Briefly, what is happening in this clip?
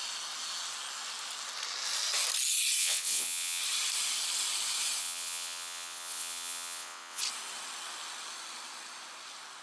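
A high hiss slowly fading out.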